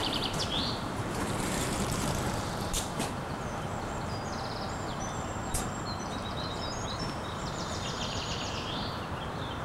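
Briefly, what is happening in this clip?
Birds chirping and singing on and off over steady outdoor background noise.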